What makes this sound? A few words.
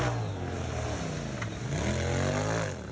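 UTV engine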